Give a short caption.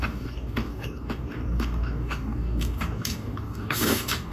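Close-miked chewing and biting of chopped raw live octopus with cucumber strips, a dense run of small clicks.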